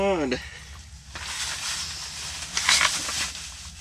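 A short, falling vocal exclamation, then a few seconds of rustling and shuffling from insulated snow pants and a folding camp chair as a man sits down, with a small clatter near the end, over a steady low hum.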